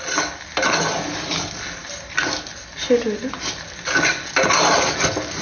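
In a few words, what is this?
stirring rice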